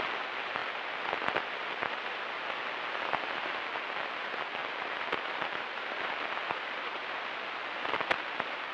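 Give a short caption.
Steady static hiss with scattered crackles and clicks: the background noise of a Cessna 172's radio and intercom audio between transmissions.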